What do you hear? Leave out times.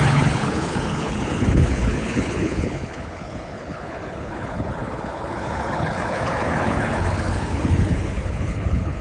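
Lorries driving past one after another, their engine and road noise swelling and fading as each goes by.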